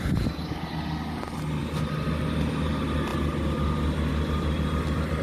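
Underfloor diesel engine of a Class 158 diesel multiple unit running steadily: a low, even drone.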